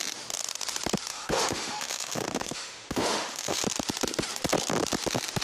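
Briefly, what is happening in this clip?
Fireworks going off: a rapid, irregular run of sharp cracks and pops over a hiss.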